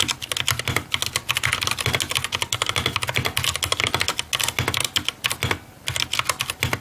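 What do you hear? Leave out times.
Fast typing on a GK61 60% mechanical keyboard with Kailh Brown tactile switches and PBT keycaps.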